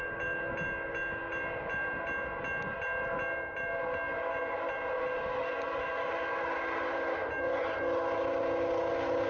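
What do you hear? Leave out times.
A level-crossing bell rings steadily.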